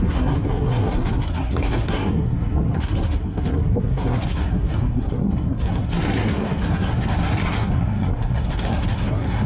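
Steady, loud rumble and clatter of vehicles rolling along the road.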